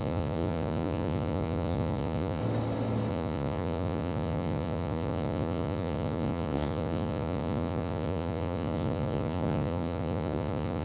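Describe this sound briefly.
Steady high-pitched chirring of insects, over a low steady hum.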